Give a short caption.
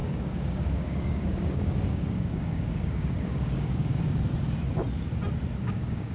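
Road traffic: cars and motorbikes passing on a busy street, a steady low engine rumble.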